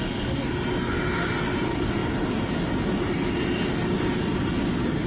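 Boeing 747-400 freighter's four turbofan engines running steadily, a continuous jet rumble with a faint whine through it.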